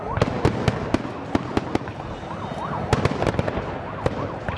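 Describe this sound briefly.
Fireworks display: aerial shells bursting in a rapid, continuous barrage of bangs and crackles, with many whistling shells whose gliding whistles overlap throughout.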